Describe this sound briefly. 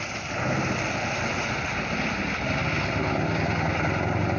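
Scania semi-truck tractor unit's diesel engine running hard through a cone slalom.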